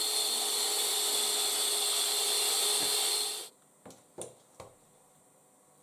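Electric hand mixer whipping egg whites into foam: a steady motor whine that cuts off suddenly about three seconds in. A few light knocks follow.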